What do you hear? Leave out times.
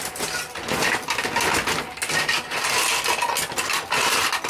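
Loose plastic Lego bricks clattering and clicking as hands rummage through a bag full of them: a dense, irregular stream of small sharp clicks.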